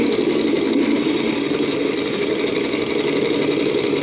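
Small dual-piston Stirling engine with a propeller running steadily at speed, making a fast, even mechanical chatter.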